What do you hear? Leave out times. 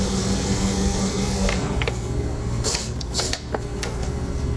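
Small electric propeller motors of a radio-control blimp's gondola buzzing close by.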